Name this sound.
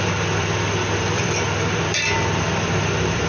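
skimmer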